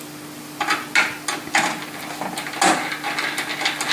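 A handful of light clicks and taps from hands handling the metal PCIe card bracket and screw area of a steel PC case, starting about a second in, over a faint steady hum.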